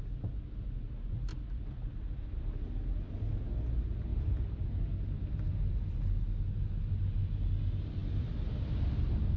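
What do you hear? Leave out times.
Steady low rumble of road and engine noise inside a moving car, with a fainter hiss of tyres on the wet road that swells a little now and then.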